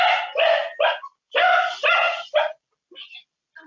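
A dog barking in two quick runs of about three barks each over the first three seconds.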